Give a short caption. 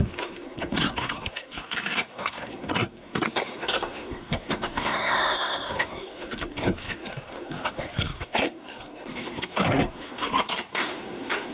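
Fire being laid in a brick-lined stove firebox.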